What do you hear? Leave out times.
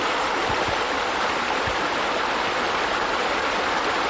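Steady rushing and splashing of water, as from pool bubblers spraying up out of a shallow ledge and falling back into the pool.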